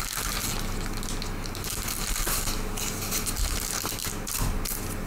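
Trading-card pack wrappers crinkling and cards rustling as they are handled, with a few small sharp clicks, over a faint steady electrical hum.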